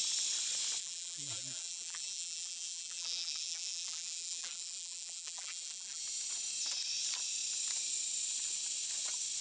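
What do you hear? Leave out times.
Loud, steady high-pitched drone of jungle cicadas.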